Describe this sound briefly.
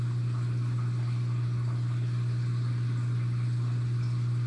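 Reef aquarium equipment running: a steady low electric hum from the tank's pumps, with faint water movement over it.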